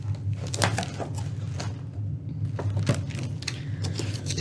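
Pages of a large hardcover picture book being handled and turned: faint scattered paper rustles and light taps, over a low steady hum.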